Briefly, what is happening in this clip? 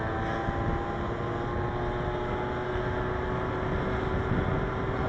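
Engine of the vehicle carrying the camera, running while driving in traffic.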